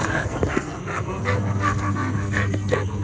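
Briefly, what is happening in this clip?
Dogs play-fighting, panting and whining.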